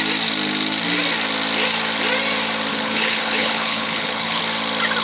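Massey Ferguson 1020 compact tractor's diesel engine running steadily at close range while its front loader holds a granite block. The engine note shifts pitch about half a second and again about a second in, then holds steady.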